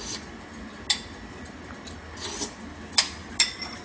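Scattered light clicks and taps of a spoon against a small ceramic bowl as the soup is tasted, with the loudest clink just before the end.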